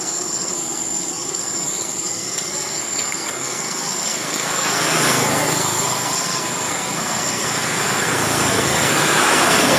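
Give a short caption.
Insects chirping steadily in evenly repeating high pulses over a constant high whine.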